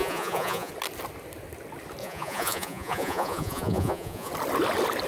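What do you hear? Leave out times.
Water sloshing and splashing around a mesh keep net holding caught fish as it is handled at the surface, with two or three sharp clicks.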